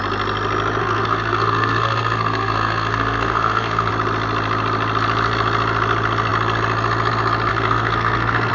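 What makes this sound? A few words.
boat engine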